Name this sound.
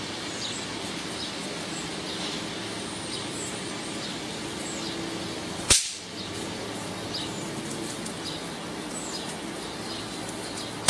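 electric trap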